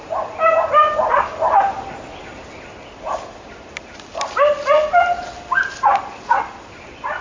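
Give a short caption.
Hunting dogs baying on a wild boar's trail.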